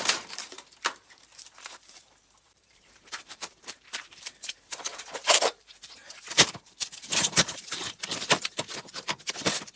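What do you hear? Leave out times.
Irregular clicks, knocks and rustles of hands handling stripped CRT TV scrap (plastic, circuit boards and wire).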